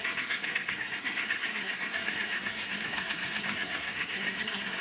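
Turning tool cutting a large eucalyptus bowl blank spinning on a wood lathe: a steady, hissing scrape with a fast, even flutter.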